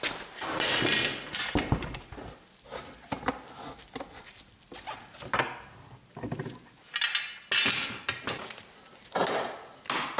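Steel sash clamps clanking and clinking as they are set across a glued door joint and tightened: irregular metal knocks with a brief ring, the loudest about a second in and again near the end.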